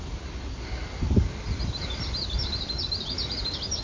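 A small songbird singing a fast run of short, high chirping notes that starts about one and a half seconds in, over a steady low rumble with one dull thump about a second in.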